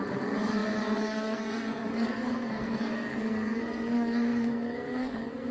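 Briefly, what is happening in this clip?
Motorcycle engines running steadily, several overlapping engine tones that slowly rise and fall in pitch.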